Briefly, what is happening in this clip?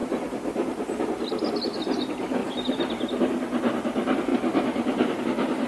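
Steam locomotive approaching under power.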